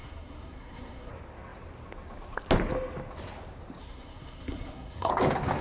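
Roto Grip Optimum Idol Pearl bowling ball thrown down a lane: one loud thud near the middle as it lands on the lane. It rolls, then strikes the pins with a clatter near the end, over the low steady rumble of a bowling alley.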